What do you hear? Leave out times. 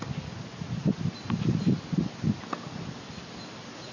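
Tennis balls struck by a racket and bouncing on a hard court.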